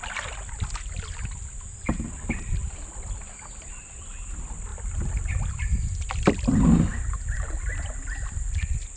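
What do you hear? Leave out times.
A small boat travelling along a river: low wind rumble on the microphone and water noise, with scattered short knocks and a steady high-pitched hiss.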